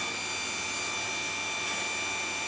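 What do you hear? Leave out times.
HG-1325AH3 CNC router's spindles and drilling head running while drilling a panel: a steady machine noise with a high whine.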